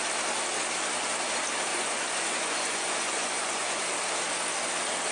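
Aquarium air stone bubbling steadily, a constant hiss and fizz of rising bubbles over a steady low mechanical hum.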